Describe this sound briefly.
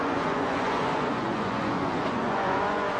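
A field of dirt late model race cars running laps, their V8 engines overlapping in a steady din, with the pitch rising and falling as the cars accelerate down the straights and lift for the turns.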